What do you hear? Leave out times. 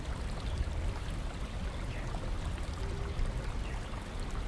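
A small stream trickling and babbling, faint and steady, with many small splashy gurgles.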